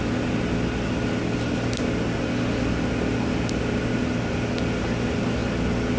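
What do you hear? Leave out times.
Steady low machine hum, with a few faint ticks from a metal crochet hook and fingernails working yarn by hand.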